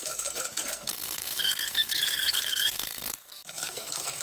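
Wire balloon whisk beating a thin egg, sugar and yeast mixture in a stainless steel bowl by hand, rapid clicking and scraping of the wires against the metal while the sugar dissolves. A wavering high squeal sounds for about a second midway, and the whisking pauses briefly near the end.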